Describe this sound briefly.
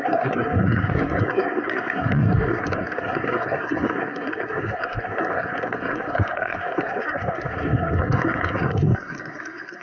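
Water sloshing and gurgling around a snorkeler's camera, with many small crackling clicks and a faint steady hum.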